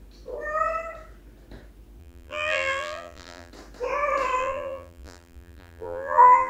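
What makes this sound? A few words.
cat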